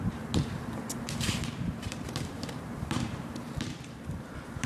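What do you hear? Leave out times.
A basketball bouncing on a paved outdoor court.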